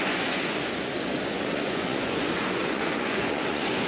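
Surf breaking on a sandy beach, a steady rush of waves.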